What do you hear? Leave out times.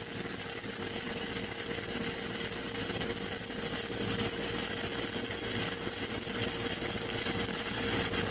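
Stick (shielded metal arc) welding arc burning a 1/8-inch Hobart hard-surfacing electrode on DC electrode negative while laying a hardfacing bead: a steady high hiss.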